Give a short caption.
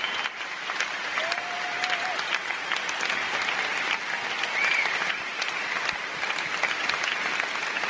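A large stadium crowd applauding: dense, steady clapping from thousands of spectators.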